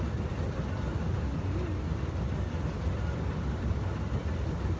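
Combine harvester's engine and threshing machinery running steadily and loudly, heard from the operator's seat while it cuts paddy.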